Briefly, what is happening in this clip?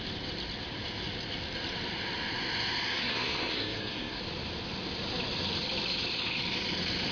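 Street traffic.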